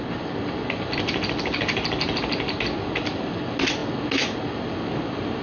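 Computer keyboard keys tapped in a quick run of light clicks, several a second, then two much louder sharp clicks about half a second apart.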